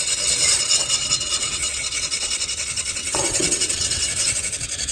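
Metal chak-pur funnels being rasped to trickle coloured sand onto a sand mandala: a steady, fine, rapid scratching.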